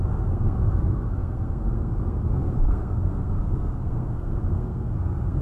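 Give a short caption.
Car driving on a village road, heard from inside the cabin: a steady low engine and tyre rumble, with a few brief knocks along the way.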